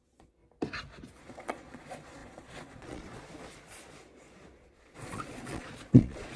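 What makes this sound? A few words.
clothing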